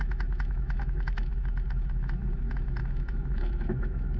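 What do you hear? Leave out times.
Can-Am Maverick Trail 800's V-twin engine running steadily as the side-by-side drives along.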